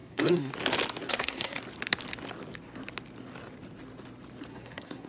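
Foil snack-chip bag crinkling as it is handled, in a flurry of crackles over the first two seconds and only faint rustles after. A short hum from a voice comes about half a second in.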